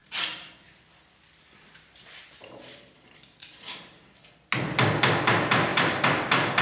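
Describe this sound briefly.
Rubber mallet tapping tapered wooden shims into the glue seams between old hardwood boards, wedging the joints apart a little at a time. Scattered single knocks.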